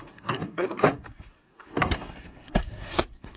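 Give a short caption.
A tent being pitched.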